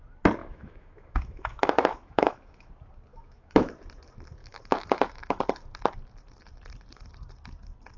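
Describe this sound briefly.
Fireworks going off: sharp cracks and pops at irregular intervals, several coming in quick clusters, from a fountain and small aerial shells.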